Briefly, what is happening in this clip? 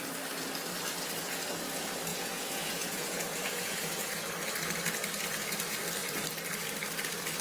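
Bath tap running steadily, water pouring into a partly filled bathtub.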